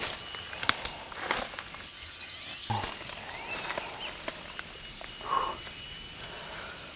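Rainforest ambience: insects keep up a steady high-pitched drone, with a few light clicks and rustles of twigs and leaves and a brief faint chirp about five seconds in.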